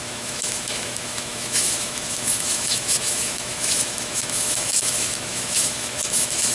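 Wooden knitting needles clicking lightly and yarn rustling as stitches are knitted, with two sharper clicks, one about half a second in and one later on.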